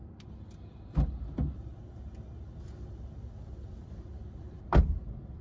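Dull thumps inside a parked car over a low steady rumble: two about half a second in, and two louder ones near the end, the last of them a car door shutting.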